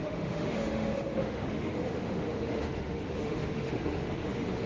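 Cabin noise of an Airbus A340-600 on the ground with its four Rolls-Royce Trent 500 engines running at low power: a steady rumble and hiss with a whining tone that slowly drifts lower in pitch.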